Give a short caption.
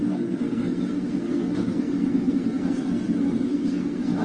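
Steady drone of commercial kitchen equipment.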